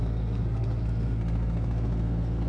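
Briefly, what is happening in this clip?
Military truck engines running in a steady, loud low drone as a convoy drives past.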